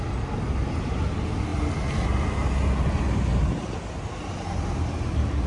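Outdoor background noise: a low, fluctuating rumble with no distinct events.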